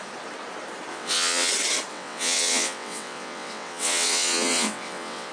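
A person slurping kalguksu noodles off chopsticks: four slurps, each under a second, the first about a second in.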